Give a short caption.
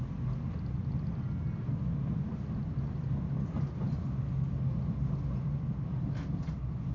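Steady low rumble of a moving tram heard from inside the car, with a few brief clicks or rattles.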